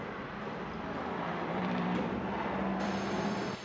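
A low steady hum over background noise, which cuts off abruptly near the end.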